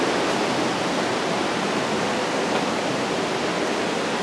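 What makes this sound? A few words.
water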